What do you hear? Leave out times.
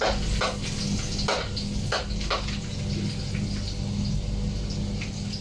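A metal spatula knocking and scraping in a wok as tofu is stirred in oil.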